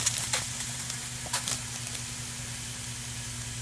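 Aeroponic misting nozzles spraying inside a closed root tank: a steady hiss, with a steady low hum underneath and a few faint clicks.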